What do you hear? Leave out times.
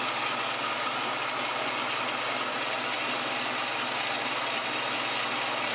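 4x6 horizontal metal-cutting bandsaw running a test cut through metal round stock after its blade guide bearings were adjusted: a steady motor hum with blade-cutting noise.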